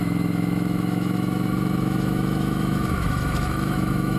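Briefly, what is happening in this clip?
Triumph Speedmaster's parallel-twin engine on the move, pulling through the gears with several steps in pitch.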